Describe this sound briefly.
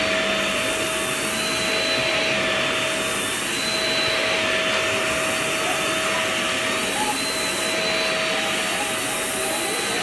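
Vacuum cleaner running steadily over a rug, a constant motor hum with a high whine on top.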